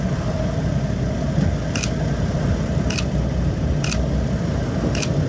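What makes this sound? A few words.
camera shutter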